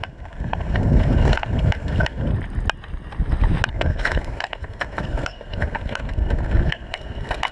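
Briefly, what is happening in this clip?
Mountain bike riding over a bumpy dirt trail: tyres rumbling on the ground in uneven surges, with frequent sharp clicks and rattles from the bike as it hits the bumps.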